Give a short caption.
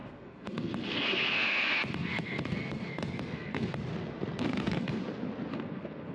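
Aerial firework shells bursting in a steady string of sharp bangs.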